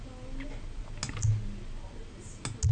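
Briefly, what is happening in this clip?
Computer mouse and keyboard clicks.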